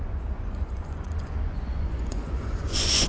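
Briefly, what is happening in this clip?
Low steady rumble on the microphone.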